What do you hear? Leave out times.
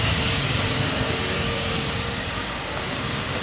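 Electric angle grinder with a sanding disc running steadily with a high whine as it sands carved wood.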